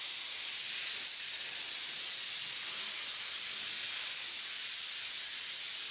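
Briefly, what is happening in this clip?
Steady, loud, high-pitched hiss of factory machinery, with faint scattered knocks and clatter beneath it.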